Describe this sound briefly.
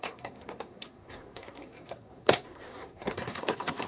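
Clear plastic blister tray of action-figure packaging clicking and crackling as it is handled and flexed.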